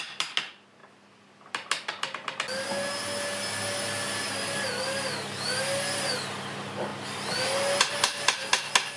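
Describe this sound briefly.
Woodworking tools at work.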